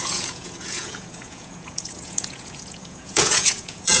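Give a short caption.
Slotted metal spatula scraping and clanking against a stainless steel skillet as chunks of beef and chorizo are stirred.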